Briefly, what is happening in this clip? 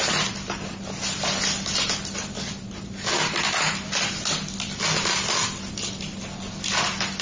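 Hands crumbling and breaking off lumps of hardened dried cow dung from a cloth-wrapped pot, an irregular run of crackling, crunching and rustling of the cloth and paper.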